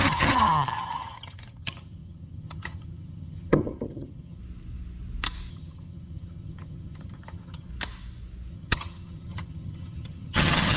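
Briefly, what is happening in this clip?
Large pneumatic impact wrench hammering on a fastener on a Cat D9R equalizer bar.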